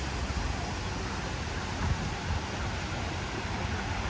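Busy street ambience: a steady rush of passing traffic with an uneven low rumble and no single standout event.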